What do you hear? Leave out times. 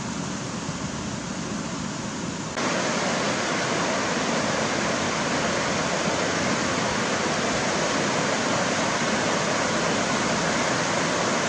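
River water rushing over rocky rapids in a steady, loud rush.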